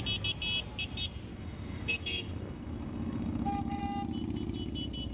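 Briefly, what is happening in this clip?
Group of motorcycles riding past in procession, their engines rumbling.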